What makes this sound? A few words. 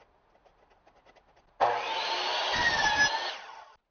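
miter saw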